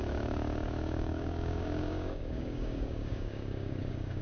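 Royal Enfield Himalayan's single-cylinder engine running under way on a dirt trail, with wind noise on the helmet microphone. The engine note eases a little about halfway through.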